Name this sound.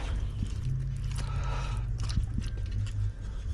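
spatula in frying pan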